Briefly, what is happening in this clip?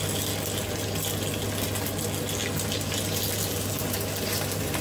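Mackerel fillets sizzling in hot oil in a frying pan as more fillets are laid in.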